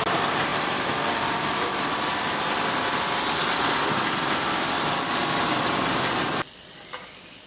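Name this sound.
machinery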